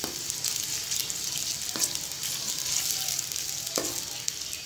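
Sliced onions sizzling in hot cooking oil in a metal kadhai, with a spatula stirring them and knocking against the pan three times, about two seconds apart.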